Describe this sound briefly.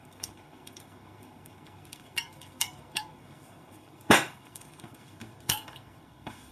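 Metal parts clinking and knocking: a few light ringing clinks.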